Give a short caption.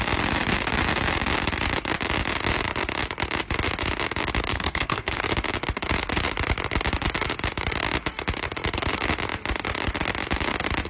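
Consumer firework fountain (TNT 'Fin') burning.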